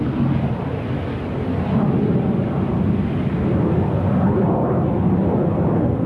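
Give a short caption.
Jet aircraft in flight: continuous engine noise that swells and eases a few times.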